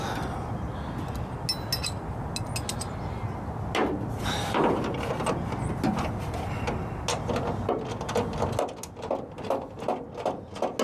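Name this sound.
ratchet wrench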